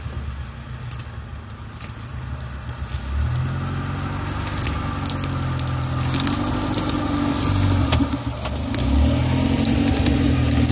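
Suzuki SJ413's engine running at low revs as the 4x4 crawls down a steep slope, growing louder as it comes closer. From about halfway on, twigs and branches crackle and snap under the tyres.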